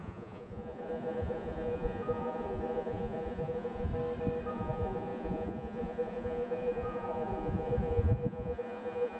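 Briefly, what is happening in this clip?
Kintetsu limited express trains passing through a station at speed, their wheels clattering rhythmically over the rail joints.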